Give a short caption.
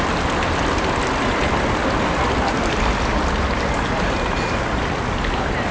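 Steady city street ambience: an even hiss with a constant low rumble of traffic, with no single sound standing out.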